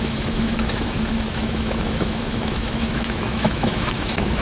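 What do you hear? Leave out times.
Small wood campfire crackling.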